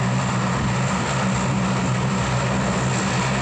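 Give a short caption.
Lockheed C-130H Hercules' four Allison T56 turboprops running at taxi power: a steady, loud, deep propeller drone with a high turbine whine above it.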